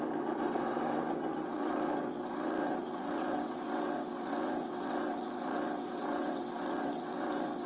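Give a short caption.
Benchtop drill press running with a steady motor hum while drilling through mild-steel tubing.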